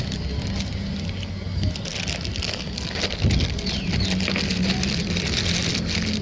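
Plastic bag worn as a glove crinkling and rustling while a metal spoon scoops crumbly biscuit dough in a plastic bowl, with one sharp tap about four and a half seconds in. A low steady hum runs underneath.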